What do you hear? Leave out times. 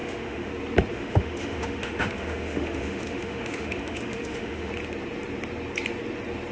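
Hands pulling apart fried chicken tenders over a takeout container.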